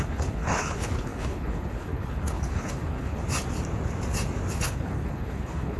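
A towel rubbing and wiping cleaner off an RC car tire and rim, a series of short, soft scuffing strokes.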